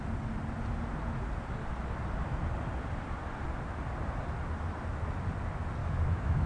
minsk, october square, live forever
Minsk, Belarus, 20 August 2009, 20:32